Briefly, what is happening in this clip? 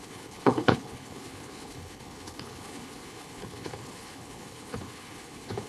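Laptop keyboard keystrokes while a password is typed.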